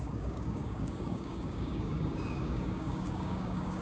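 Steady low rumble of city traffic and vehicles.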